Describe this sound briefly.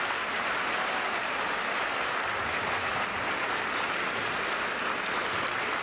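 Large audience applauding, a dense, steady clapping that holds at one loud level without a break.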